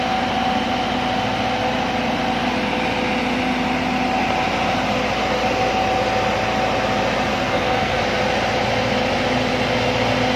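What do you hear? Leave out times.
Boat travel lift's engine running steadily as the gantry drives slowly across the yard with a boat in its slings: an even drone with a low, steady hum.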